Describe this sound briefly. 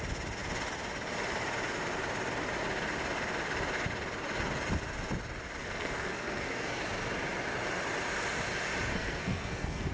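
Steady hiss of a taxiing Airbus A320's CFM56 jet engines at idle thrust, heard from a distance.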